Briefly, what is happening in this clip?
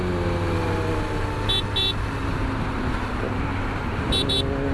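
Kawasaki inline-four motorcycle engine running under way in traffic.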